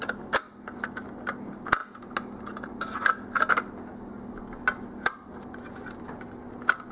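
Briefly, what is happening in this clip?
Irregular small plastic clicks and taps as hands handle a Micca Slim HD media player, working an SD card into its card slot, over a faint steady hum.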